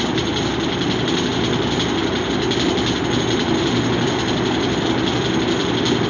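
A steady background hum, even and unbroken throughout, with no speech.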